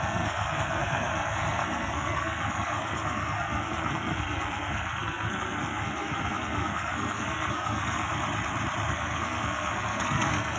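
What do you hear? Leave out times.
Fiat Ghazi tractor's diesel engine running steadily while it powers the hydraulic tipper raising the loaded trolley bed to dump soil.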